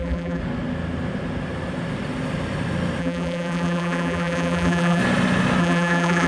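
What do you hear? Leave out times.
Virgin Voyager diesel multiple unit passing at a station platform.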